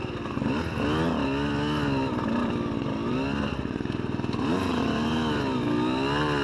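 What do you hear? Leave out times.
Honda CR125 two-stroke dirt bike engine being ridden off-road, its pitch rising and falling constantly as the throttle is opened and closed, with a few brief drops where the throttle is shut.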